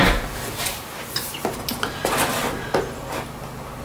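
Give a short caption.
Scissors cutting through the strong label sealing a cardboard ink box, with light handling and clicking of the box and scissors.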